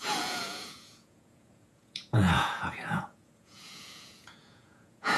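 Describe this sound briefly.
A man tasting ice cream with no words.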